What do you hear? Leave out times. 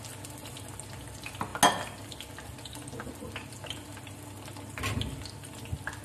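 Malpua batter frying in hot ghee in a kadhai, sizzling and crackling with many small pops.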